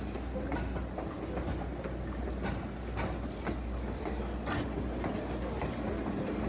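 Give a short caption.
Steel wheels of passenger coaches clicking over the rail joints as a train rolls past, with a steady rumble underneath.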